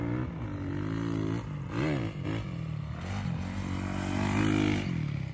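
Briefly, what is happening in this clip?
Dirt bike engines revving up and down as a bike rides across sand dunes.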